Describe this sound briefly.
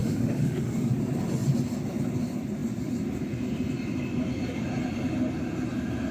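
Siemens B80 light-rail car running along its track, heard from inside the passenger cabin: a steady rumble of wheels on rail with a faint motor whine over it.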